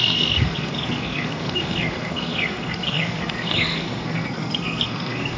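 A songbird singing a series of clear downslurred whistled notes, about two a second, then a few shorter notes near the end.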